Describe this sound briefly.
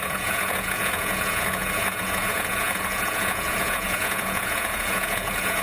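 Supercharged big-block Chevrolet V8 of a blown alcohol rear-engine dragster idling steadily, heard up close from the cockpit just behind the blower.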